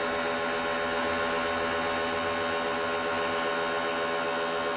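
Small corded Black+Decker electric pressure washer running steadily, its motor and pump giving a steady whine, over the hiss of the water jet spraying onto a concrete paving slab.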